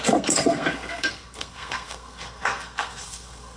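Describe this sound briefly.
Steel gear stacks of a Honda manual transmission clinking and knocking against each other and the aluminium case as they are lifted out by hand, a string of irregular metal clicks.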